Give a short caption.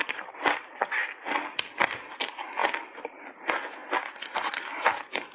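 Refrozen ice coated in matcha powder being bitten and chewed close to the mouth.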